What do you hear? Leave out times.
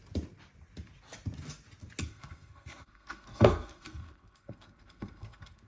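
A miniature dachshund puppy's paws and claws scampering on wooden floorboards: irregular light taps and clicks.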